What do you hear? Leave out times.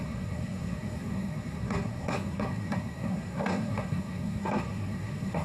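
Wire whisk beating a thin liquid mixture in a coated pan: irregular sharp clicks as the wires knock against the pan's rim and sides, over a steady low hum.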